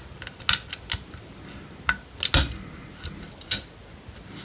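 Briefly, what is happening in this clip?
A steel lock pick clicking and scraping against the pins inside an old Eagle mailbox lock's cylinder, held under a tension wrench.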